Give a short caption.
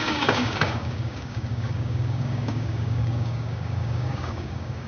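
A motor running steadily at a low pitch.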